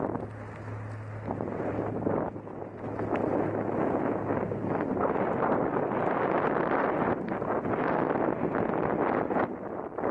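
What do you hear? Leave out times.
Wind rushing over the microphone of a camera on a moving gravel bike, with the tyres rolling over a dirt path and frequent small rattles and knocks as the bike goes over bumps. A steady low hum runs underneath.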